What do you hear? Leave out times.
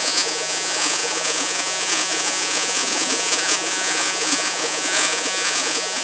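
Wood lathe running with a turning tool cutting a spinning hickory handle: a steady shaving hiss over the lathe's motor hum.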